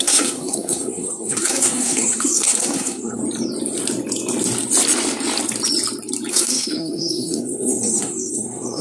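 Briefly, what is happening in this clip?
A Dako 4 kg tanquinho washing machine running: its motor hums steadily while the fast-spinning pulsator churns clothes through soapy water, with continuous splashing and sloshing.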